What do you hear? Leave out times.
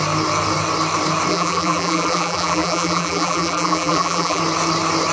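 Countertop electric blender running at a steady speed with a steady, even whine, blending chopped peaches, milk, sugar and ice cubes into a milkshake.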